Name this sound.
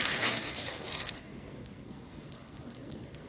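plastic bag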